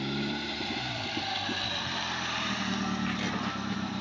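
Hyundai i10 hatchback's engine running as the car drives over dirt ground. Its pitch dips about a second in, then holds steady.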